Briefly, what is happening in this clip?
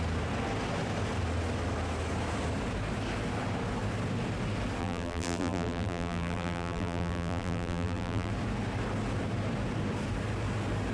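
Steady, loud low machine hum and rumble that keeps an even level without a break.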